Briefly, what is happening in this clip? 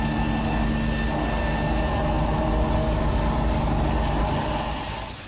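High-pressure liquid nitrogen lance jetting deposits out of heat exchanger tubes: a loud, steady hiss over a running machine with a steady hum of several tones.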